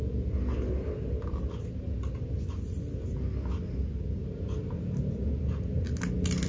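Stiff card pages of a postcard book being handled, with small paper ticks and rustles and one louder rustle of a page turning about six seconds in. A steady low background sound runs underneath.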